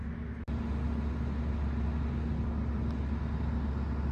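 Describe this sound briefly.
Steady low rumble of idling vehicle engines with a constant hum.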